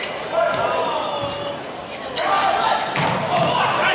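Indoor volleyball rally: a series of sharp smacks as the ball is passed, set and hit, with players shouting calls between touches and the hall echoing.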